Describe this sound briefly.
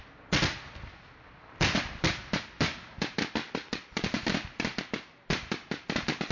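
Aerial fireworks shells bursting.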